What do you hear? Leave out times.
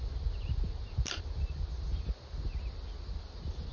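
Rural morning ambience on a lawn: faint bird chirps and a steady high insect drone over low wind rumble on the microphone.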